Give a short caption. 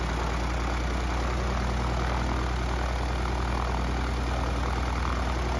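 Continental IO-520-BB six-cylinder aircraft engine in a 1949 Ryan Navion on its first start after installation.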